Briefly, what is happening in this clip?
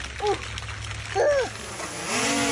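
Small quadcopter drone hovering close by.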